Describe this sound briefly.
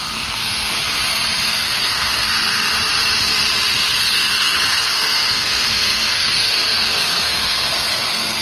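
Märklin Z-scale model train running on the track: a steady whirring hiss of the tiny motor and wheels that grows louder as the train comes near.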